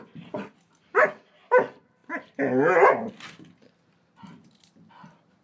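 Young Doberman barking in fear at a toy horse: several short, loud barks over the first two and a half seconds, a longer drawn-out one around three seconds in, then quieter sounds near the end.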